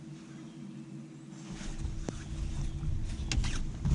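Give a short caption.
Bow-mounted electric trolling motor on a bass boat humming steadily under low rumble.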